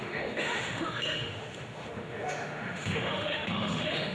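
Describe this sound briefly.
Basketball game in a school gym: a basketball bouncing on the hardwood court among voices and shouts from spectators and players.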